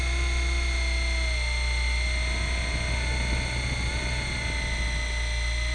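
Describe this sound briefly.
Nine Eagles Kestrel 500SX RC helicopter in flight, heard from its own onboard camera: a steady high whine from the motor and gears over a heavy low rotor rumble.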